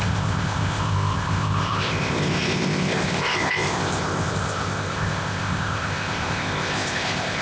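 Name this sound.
traffic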